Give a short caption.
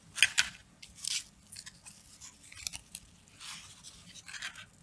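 Crisp wafer ice-cream cones being sawn through with a serrated knife: a series of short, irregularly spaced dry rasping crunches.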